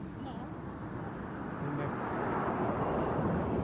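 Twin-turboprop airliner on its takeoff roll, engines and propellers at full power; the rushing noise swells and grows much louder from about halfway through.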